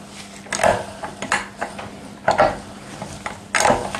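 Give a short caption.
A differential's crown wheel and pinion being turned forwards and backwards by hand with a spanner on the pinion while the crown wheel is held under load, rolling a tooth contact pattern in marking paint.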